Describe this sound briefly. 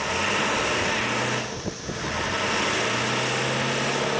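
Diesel Ford pickup engine revved up and held at high revs during a burnout, with the rear tyres spinning on the pavement.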